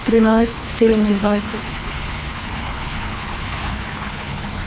writing reading window, Karl Liebknecht Straße, Berlin, Germany - part 13
26 May 2013, 09:30